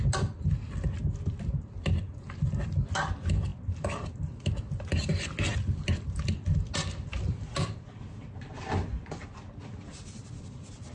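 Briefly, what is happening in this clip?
A fork mashing boiled potatoes with butter and cream into a chunky mash, clinking and knocking irregularly against the cookware with soft low thuds.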